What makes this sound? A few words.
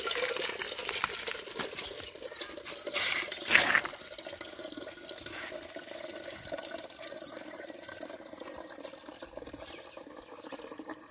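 water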